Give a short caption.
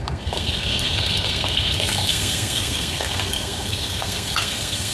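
Food being stir-fried in a hot wok.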